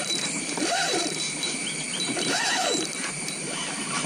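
Fishing reel whirring and clicking as line runs through it while a hooked carp is being played. Two whirs rise and fall in pitch, about a second and a half apart.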